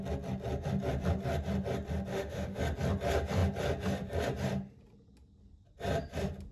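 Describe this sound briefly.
Fine-toothed hand saw cutting a small strip of wood, a wedge blank, in quick back-and-forth strokes.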